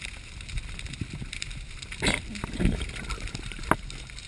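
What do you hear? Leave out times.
Underwater ambience heard through a diving camera: water moving past the housing.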